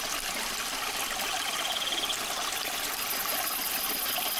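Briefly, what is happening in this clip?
Running water trickling steadily.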